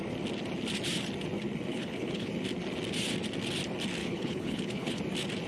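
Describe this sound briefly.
Road bicycle rolling at speed on a paved path, recorded by a bike-mounted action camera: steady rolling noise with frequent small clicks and rattles.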